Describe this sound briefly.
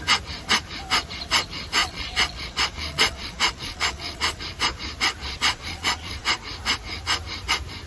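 Breath of fire.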